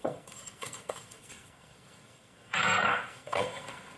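Kitchen utensils clinking and knocking against a glass mixing bowl: a few light clicks, then a louder clatter and a knock near the end.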